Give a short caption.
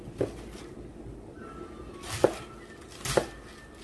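Chef's knife cutting through a head of cabbage, each stroke ending in a knock on the wooden cutting board. About seven cuts, unevenly spaced.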